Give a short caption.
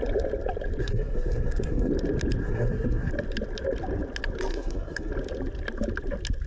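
Underwater sound heard through an action camera's housing: muffled water movement and bubbling, with scattered knocks and clicks as the camera and spear are handled.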